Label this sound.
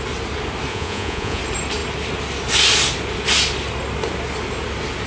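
fabric rustle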